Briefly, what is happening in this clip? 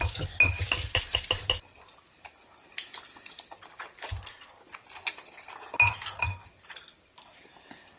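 Irregular clicks and clinks of tableware: metal tongs and kitchen scissors working on grilled short ribs on a serving plate, and chopsticks against a bowl.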